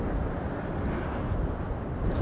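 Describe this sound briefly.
Wind buffeting the microphone while riding the Sailnovo folding e-bike under throttle: a steady, deep rushing noise.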